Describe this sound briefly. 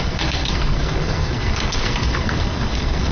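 Computer keyboard keys clicking quietly in short, irregular runs of keystrokes as a few words are typed.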